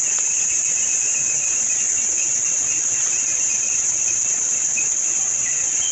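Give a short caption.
A chorus of insects droning steadily at a high pitch.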